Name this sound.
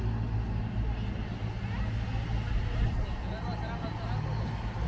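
vehicle engine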